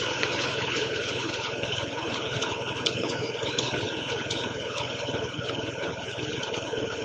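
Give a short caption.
Steady running hum of a slowly moving motor vehicle's engine, with road noise and faint ticks from the runners' footfalls.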